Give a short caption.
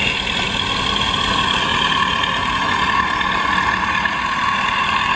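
Radio-controlled scale WWI biplane's electric motor and propeller whining steadily as it taxis, over a low rumble.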